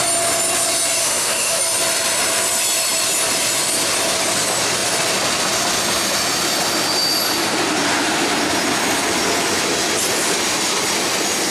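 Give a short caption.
CSX freight train rolling past.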